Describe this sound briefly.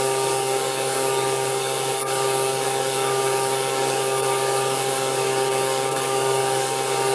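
Leaf blower running steadily with a high whine, blowing into a home-made drum tumbler to clean alpaca fleece.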